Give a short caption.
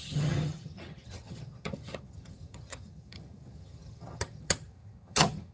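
Hammer tapping a punch against a timing chain link pin to drive it out, the steel block on the far side ringing with each blow.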